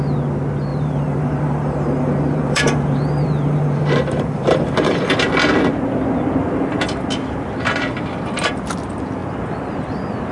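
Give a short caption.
Outdoor ambience.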